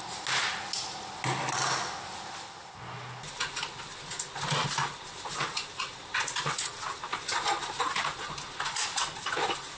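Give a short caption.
Pressed-steel parts of a vintage Tonka toy tractor clinking, knocking and rattling as they are handled and taken apart by hand and with tools.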